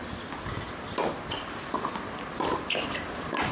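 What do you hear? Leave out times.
Tennis rally on a hard court.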